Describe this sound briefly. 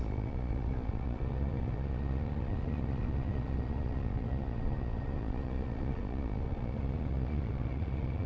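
Triumph Scrambler 900's parallel-twin engine running under way on the road, its low note swelling and easing several times with the throttle, with steady road and wind rush over it.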